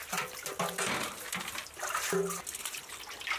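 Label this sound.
fish splashing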